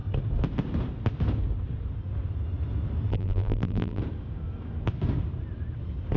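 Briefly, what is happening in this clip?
Aerial firework shells bursting in a continuous barrage.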